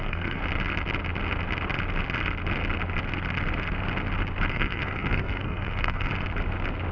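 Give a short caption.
Motorcycle on the move, heard from the bike under heavy wind noise on the microphone.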